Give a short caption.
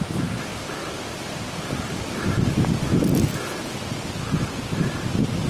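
Steady outdoor ambience of wind and rustling leaves, with a few louder low rumbles.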